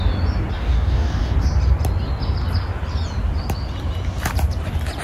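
Small birds chirping: short high chirps and quick falling notes, over a steady low rumble, with a few soft clicks near the end.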